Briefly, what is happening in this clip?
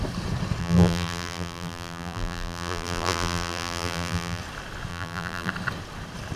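Small sea waves washing and foaming around the shore rocks at the angler's feet, with wind rumbling on the microphone.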